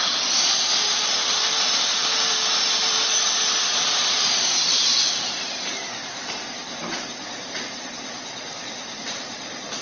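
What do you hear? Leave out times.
Compressed-air paint spray gun hissing loudly while its trigger is held.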